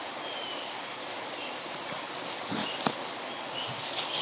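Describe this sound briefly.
Forest ambience: a steady rustle of leaves with a few faint, short bird chirps. Scattered light clicks of the recorder being handled on its stake.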